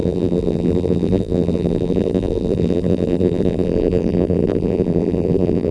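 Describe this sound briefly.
Homemade pipe-fitting propane forge burner running at about its minimum pressure: a steady low roar of burning gas.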